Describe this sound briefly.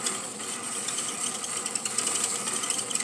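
Super 8 film projector running, its mechanism clattering steadily with a rapid, even ticking.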